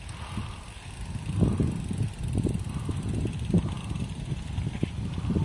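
Wind rumbling on the microphone in uneven gusts.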